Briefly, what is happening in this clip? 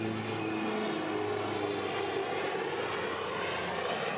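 An airplane flying past.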